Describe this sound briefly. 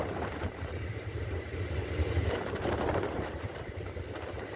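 R160A subway train running at speed, heard from inside the car: a steady rumble and rattle of wheels on the rails.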